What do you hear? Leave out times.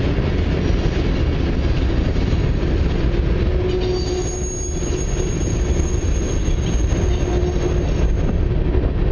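Freight train cars (centerbeam flatcars, covered hoppers, a tank car) rolling steadily past close by, a continuous rumble and clatter of steel wheels on rail.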